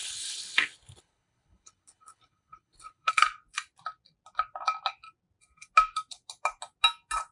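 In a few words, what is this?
pan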